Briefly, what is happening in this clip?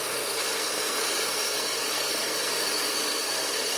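Dumore toolpost grinder and lathe motors switched on.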